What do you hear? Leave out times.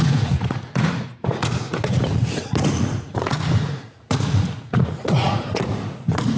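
A basketball being dribbled on an indoor court floor.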